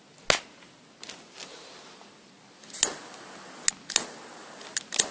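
A few sharp single clicks of a hand-held lighter being struck to light a firecracker fuse, the loudest about half a second in and the rest coming about a second apart from about three seconds in.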